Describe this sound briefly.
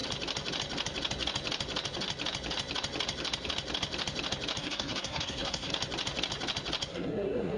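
Belt-driven benchtop power hammer rapidly striking a red-hot steel bar, its ram hammering in a fast, steady rhythm.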